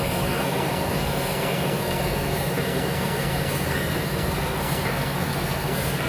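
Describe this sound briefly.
NF-80 automatic plastic tube filling and sealing machine running: a steady mechanical hum with regular light clicks as its rotary table indexes the tubes.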